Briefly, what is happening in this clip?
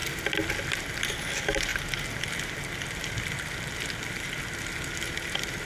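Underwater sound heard through a GoPro's waterproof housing: a steady hiss with scattered crackling clicks, and a few sharper clicks stand out.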